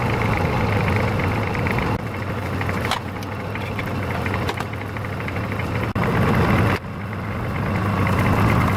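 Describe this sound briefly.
A metal lathe running steadily while it turns a knurled brass thumb screw held in its chuck. There is a steady motor and gear hum under a rougher cutting noise, and the level dips and rises a few times.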